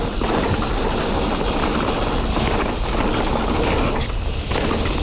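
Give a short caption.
Mountain bike descending a dirt forest singletrack at speed: wind buffeting the mounted camera's microphone and knobby tyres rolling over the dirt.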